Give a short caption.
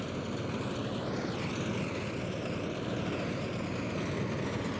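Mini-tractor wheat reaper's small engine running steadily under load while the machine cuts standing wheat.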